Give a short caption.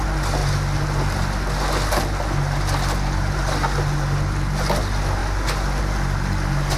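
Yamaha 115 outboard motor running steadily at trolling speed, with water rushing in the boat's wake. A few sharp ticks come and go over the motor's steady drone.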